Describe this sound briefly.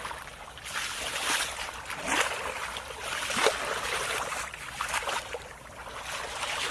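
Feet wading and treading through shallow muddy water: irregular sloshing and splashing that swells and fades as two people churn the mud.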